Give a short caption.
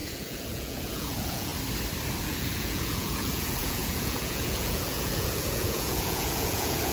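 Small stream rushing over rocks, a steady hiss of running water that grows a little louder.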